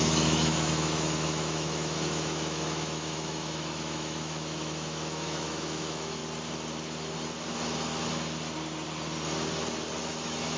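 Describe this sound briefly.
Cessna 172's four-cylinder piston engine and propeller running steadily in flight, heard inside the cockpit as a constant hum with a hiss of airflow.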